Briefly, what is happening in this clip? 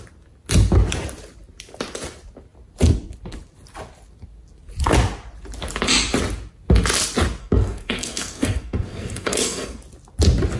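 Glossy slime being squeezed, pressed and stretched by hand, giving bursts of sticky clicks and pops with short pauses between them.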